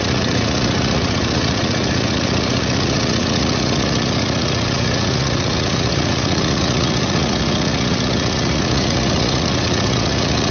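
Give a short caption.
Turboprop airliner's engines and propellers heard from inside the cabin: a steady loud drone with a constant low hum and no change in pitch.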